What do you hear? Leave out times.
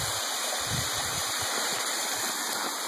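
Steady rushing of a creek running over rocks, with irregular low rumbles of wind on the microphone.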